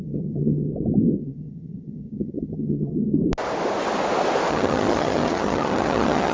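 Muffled underwater water noise, dull sloshing and bubbling with nothing high in it, cuts off abruptly about three and a half seconds in. A steady sea surf and wind hiss follows.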